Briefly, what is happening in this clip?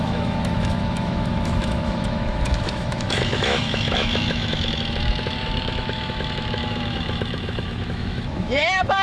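Paramotor trike's engine and propeller running with a steady drone.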